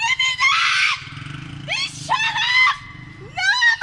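A woman screaming and shouting in high-pitched cries, several short outbursts with brief gaps between them, and a short hiss of noise about a second in.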